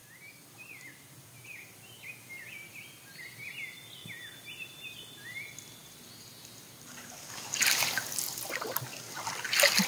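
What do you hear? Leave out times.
Canoe paddle strokes.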